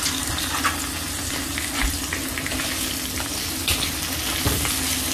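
Food sizzling steadily in a clay tagine over a butane gas burner, with a few light clicks and taps of hands working in a second clay tagine, the sharpest about four seconds in.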